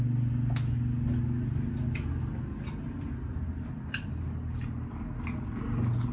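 Soft squishing and scattered sharp clicks of naan being torn and dipped into a bowl of curry, over a steady low hum.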